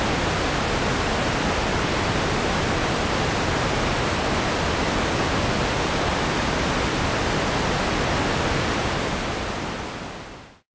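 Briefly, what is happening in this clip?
Television static.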